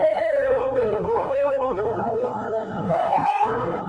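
A singing voice holding one long, wavering note that sinks slowly and then rises again near the end, part of a slow altar-call hymn.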